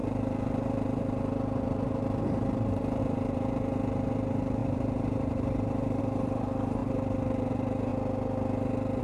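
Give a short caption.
Motorcycle engine running steadily at cruising speed.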